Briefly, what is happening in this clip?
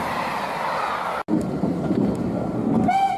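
Trains passing at speed on the main line.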